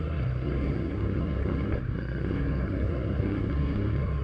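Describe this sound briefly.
ATV engine running as the quad is ridden along a dirt trail, its note rising and falling with the throttle, with a few sharp knocks from the machine going over bumps.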